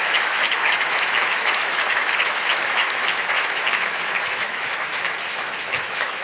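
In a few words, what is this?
applause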